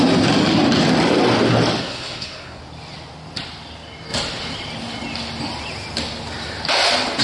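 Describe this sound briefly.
Drywall knife scraping wet drywall mud off a sheet of drywall.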